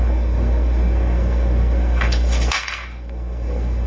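A sharp knock about two-thirds of the way through, over a steady low hum that cuts out right after it and slowly comes back; a few fainter clicks before it and one short click near the end.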